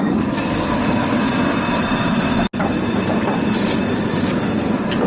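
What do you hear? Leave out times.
Propane cooker burner running with a steady rushing noise under a 55-gallon barrel of scalding water.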